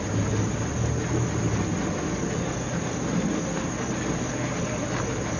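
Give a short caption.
Steady outdoor background.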